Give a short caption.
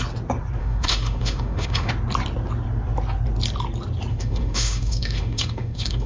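Close-miked chewing and wet mouth sounds of a person eating rice and vinegar-stewed salmon head by hand, with many small clicks over a steady low hum.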